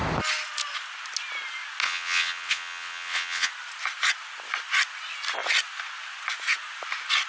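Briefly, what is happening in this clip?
A knife cutting lamb fat on a wooden chopping board, in irregular sharp taps.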